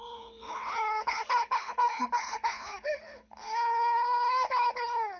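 A baby crying for attention: a long held wail, then a string of short, broken sobbing cries, then a second long wail and a short cry near the end.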